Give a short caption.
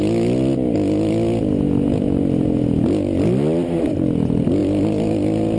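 Honda CRF 230 four-stroke single-cylinder trail bike engine heard from the rider's helmet.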